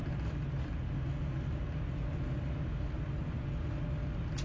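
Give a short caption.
Boeing 787 Dreamliner's flight deck during the landing rollout: a steady low rumble as the airliner rolls along the runway.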